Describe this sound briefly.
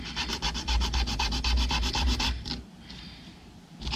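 A small wooden craft-stick piece is hand-sanded on a sanding pad.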